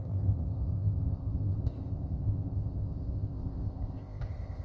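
Wind buffeting the phone's microphone: a steady low rumble that wavers slightly in level, with two faint clicks about two seconds and four seconds in.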